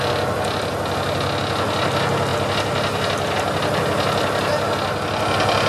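Boat engine running steadily, heard from on board as the boat cruises.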